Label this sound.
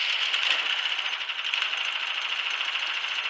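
sawmill engine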